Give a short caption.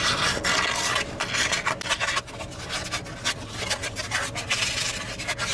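400-grit sandpaper rubbed by hand in quick back-and-forth strokes against the engine's oil filter adapter mounting surface, scrubbing off leftover gasket residue.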